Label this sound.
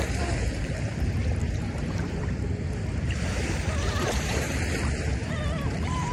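lake waves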